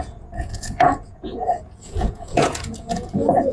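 Chickpeas being crushed on a sil-batta, a stone grinding slab worked with a hand-held grinding stone: several sharp cracks and knocks as the hard chickpeas break under the stone, with faint gritty grinding between them.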